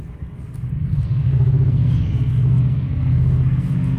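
A low, steady motor rumble, like an engine running nearby, growing louder about a second in and holding.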